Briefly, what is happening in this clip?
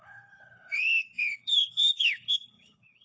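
Oriental magpie-robin singing.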